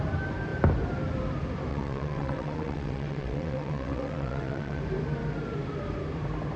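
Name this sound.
siren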